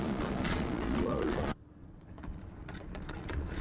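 Clattering, jingling movement noise from someone on the move, cut off suddenly about two seconds in by a much quieter car interior with a few faint clicks.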